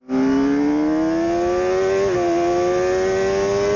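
A high-revving engine accelerating hard, its pitch climbing steadily with a brief dip a little past halfway before rising again.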